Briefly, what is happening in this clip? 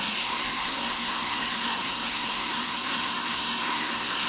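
Band sawmill running steadily, its blade cutting lengthwise through a large mahogany log: an unbroken machine noise that holds the same level throughout.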